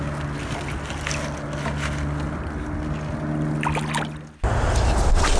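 A released largemouth bass splashing back into the lake about three and a half seconds in, over a steady low hum. The sound then cuts off abruptly and gives way to a rougher low rumble with two sharp knocks.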